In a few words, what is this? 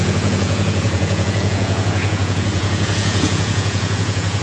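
motorcycle horn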